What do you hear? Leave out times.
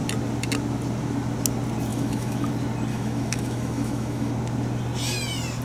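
Screwdriver turning and seating the small screws of an 8 HP Briggs & Stratton carburetor: faint, scattered metallic ticks over a steady low hum.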